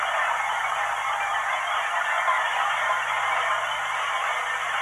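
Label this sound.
noise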